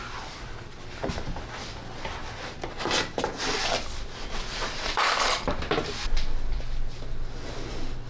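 Handling noises as a batting-wrapped foam cushion is shifted on upholstery fabric: rustling and rubbing of the fabric, with scattered knocks and scrapes on a wooden table, the loudest rustle about four and a half seconds in.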